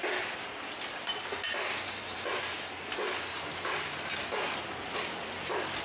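Meat cleaver chopping through a pig carcass's ribs on a cutting board, a steady series of sharp blows about three every two seconds.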